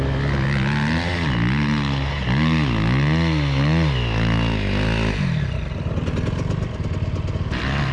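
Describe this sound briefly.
KTM SX 125 two-stroke motocross bike engine being ridden, its pitch rising and falling with the throttle.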